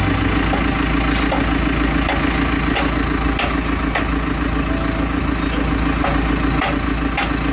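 JCB 3CX backhoe loader's diesel engine idling steadily, with about nine sharp knocks at uneven intervals over it.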